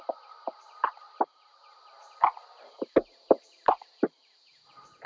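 Intro sound over the title card: a string of sharp, irregular knocks of varying pitch, each ringing briefly, over a steady high buzzing trill. It all stops just before the end, leaving only the faint low hum of a room fan.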